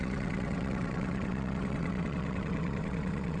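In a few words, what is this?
tractor engine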